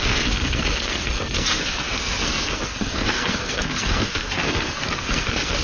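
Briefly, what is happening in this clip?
Downhill mountain bike riding fast over rough dirt singletrack: continuous tyre and trail noise with frequent sharp clattering and rattling over bumps, under a low rumble of wind on the microphone.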